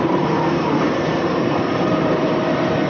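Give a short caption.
Interior running noise of a JR East Keihin-Tohoku Line E233-series electric train at speed: a steady rumble of wheels on rails.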